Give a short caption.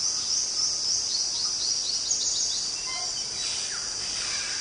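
Outdoor garden ambience.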